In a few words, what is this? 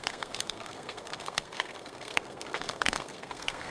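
fire crackling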